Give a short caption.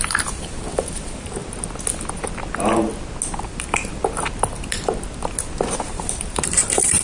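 A person chewing and biting crunchy food close to the microphone: small crunches and clicks throughout.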